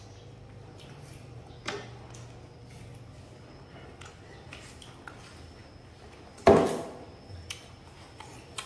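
Light clicks and knocks on a hard surface, with a sharper knock about one and a half seconds in and a much louder knock about six and a half seconds in that trails off briefly.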